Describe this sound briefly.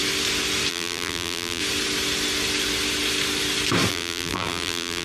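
Eggs and chicken pieces sizzling in frying pans on a gas stove, a steady hiss over a low hum. A handful of sharp metal clicks.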